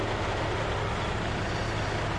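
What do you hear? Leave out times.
Vehicle engine idling steadily with a low hum.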